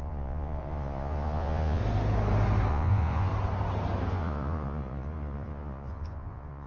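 A motor vehicle passing by: its engine and road noise swell over about two seconds, peak around the middle, then fade away.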